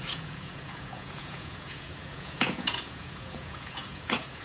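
Clay lids and utensils clinking against a kanom krok pan as the lids are lifted off the cooking cups: a few sharp clinks, the loudest about halfway through and near the end, over a low steady rumble.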